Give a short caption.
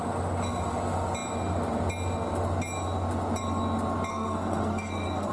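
Erie-heritage GP40PH-2B diesel locomotive pulling an NJ Transit commuter train into the station. The engine's drone grows louder as it approaches, while a regular bell-like ringing and evenly spaced wheel clicks over the rail joints run for the first two-thirds.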